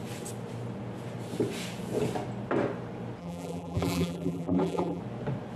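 Kitchen knife knocking on a cutting board as a vegetable is cut: a handful of irregular knocks through the second half, over a steady low hum.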